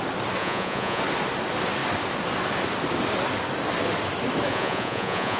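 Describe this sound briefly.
Steady rushing noise of a narrow-gauge cogwheel (rack) train running on its rack section, with a faint regular pulse in it.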